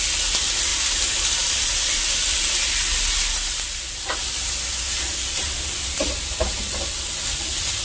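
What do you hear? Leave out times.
Lamb liver strips, onion and peppers sizzling steadily as they fry in a black steel pan, stirred now and then with a silicone spatula.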